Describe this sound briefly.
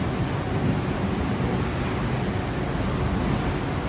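Steady rushing din of a potato kettle-chip processing line running, with its conveyors and machinery making an even noise and no distinct knocks or rhythm.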